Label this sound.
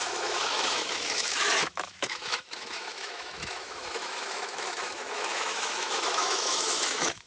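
snow shovel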